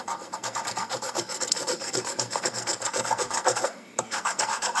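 Scratch-off lottery ticket being scraped with a round disc scratcher tool: rapid back-and-forth scraping strokes, several a second, taking off the coating, with a short pause about four seconds in.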